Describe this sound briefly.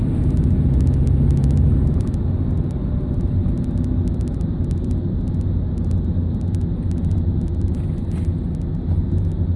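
Van engine and road noise heard from inside the cab while driving, a steady low rumble whose engine note shifts up and down now and then.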